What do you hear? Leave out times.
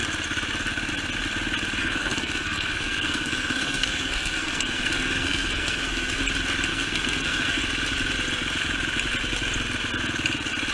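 Honda TRX450 sport quad's engine running steadily while riding a bumpy dirt trail, heard from on board, with rattling and clatter from the bumps.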